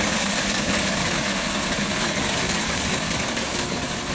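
Tractor engine running steadily under load, driving a mounted reaper as it cuts standing wheat.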